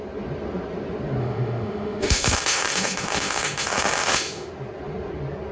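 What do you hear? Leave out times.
MIG welder running two short welds on sheet steel.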